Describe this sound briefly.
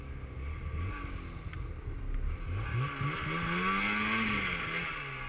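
Snowmobile engine running with a low hum.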